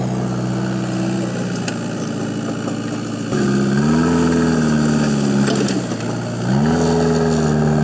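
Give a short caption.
JCB backhoe loader's diesel engine working under load.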